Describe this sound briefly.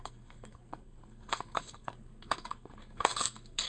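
A diecast model car being taken out of its box and plastic packaging: scattered clicks and taps, with a few crinkling rustles.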